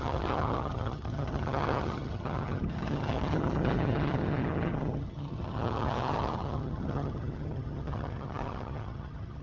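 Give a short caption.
Skis hissing and scraping over groomed snow through a series of turns, mixed with wind buffeting an action camera's microphone.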